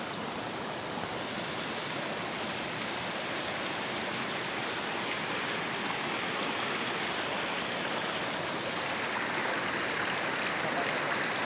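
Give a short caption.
Shallow mountain stream rushing over rocks and through a gold sluice box's riffles.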